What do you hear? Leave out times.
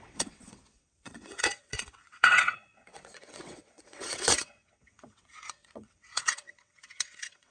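Clicks, taps and metal clatter of a BRS remote-canister camp stove being unfolded and handled on a wooden picnic table: pot-support arms and legs snapping out and the fuel hose being fitted.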